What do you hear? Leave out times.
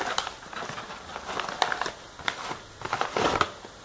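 A paper mailing envelope being torn open and handled, crinkling and rustling in irregular bursts.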